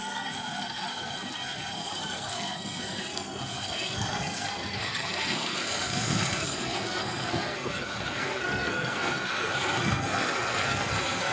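Kubota combine harvester running steadily while it works a field, a dense mechanical noise that grows a little louder about a third of the way in.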